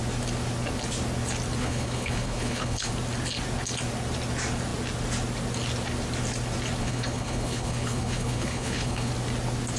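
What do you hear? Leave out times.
Close-up mouth sounds of a person chewing a mouthful of spinach salad: scattered soft wet clicks and crunches, a few sharper ones, over a steady low hum.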